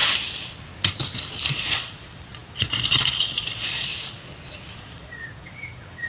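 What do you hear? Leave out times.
Dry leaves rustling and scraping in repeated short bursts as they are gathered up off the ground, with brief bird chirps in the gaps.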